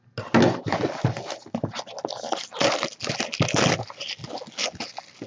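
Shrink-wrap plastic crinkling and the cardboard of a Topps Finest trading-card box scraping and knocking as the sealed box is handled and unwrapped, in irregular rustles and clicks.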